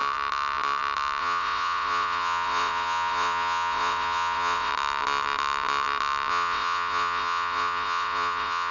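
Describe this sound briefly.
Volgutov "Vedun" temir-khomus (Yakut jaw harp) played with rapid, even strumming.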